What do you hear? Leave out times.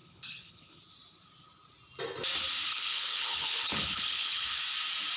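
Aluminium pressure cooker venting steam.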